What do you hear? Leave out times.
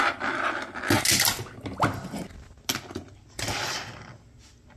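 Die-cast metal toy cars clinking and knocking against one another and onto a hard tabletop, in irregular bursts of clatter with short pauses between.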